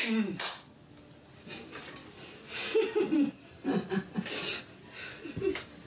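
Crickets chirping steadily at a high pitch, under women's short vocal exclamations and a few sharp hand claps from a clapping game.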